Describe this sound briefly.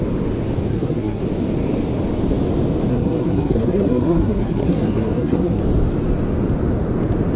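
Strong wind buffeting the microphone over the steady wash of surf on a sandy beach, a continuous low rumble with no let-up.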